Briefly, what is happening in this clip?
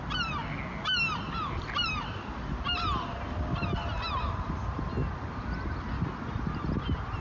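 Birds calling.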